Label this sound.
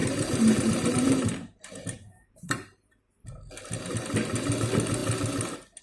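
sewing machine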